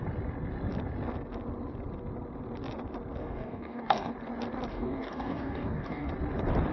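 Wind rumbling on the microphone of a bicycle-mounted camera, with road and tyre noise from a bicycle ride, growing louder near the end. Small rattling clicks run through it, and a sharper click comes about four seconds in.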